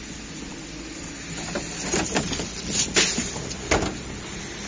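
Footsteps scuffing and crunching on snow-covered paving over a steady low rumble of street traffic. A few louder, uneven scuffs come between about one and a half and three and a half seconds in.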